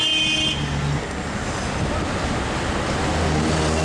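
Busy street traffic heard from inside a car: a vehicle horn honks briefly at the start, then steady road noise, with a low engine hum rising near the end.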